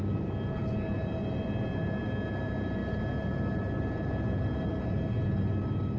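Eurocopter AS350 A-Star helicopter heard from inside the cabin, close to the ground while landing. Its turbine gives a steady whine made of several high whistling tones over a dense low rotor and engine rumble, holding even throughout.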